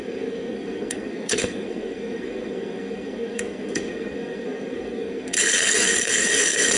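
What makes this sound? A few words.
welding arc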